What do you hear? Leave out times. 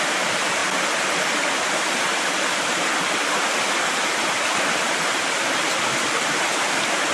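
Steady rushing of a rocky creek's water flowing over stones.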